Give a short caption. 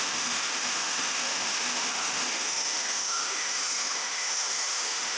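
Metal lathe running, its turning tool cutting a spinning metal workpiece held in the chuck: a steady, unbroken machining noise.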